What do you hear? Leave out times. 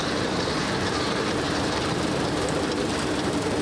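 Combine harvester running with a MacDon flex draper header cutting standing wheat: a loud, steady machine noise with a constant low hum.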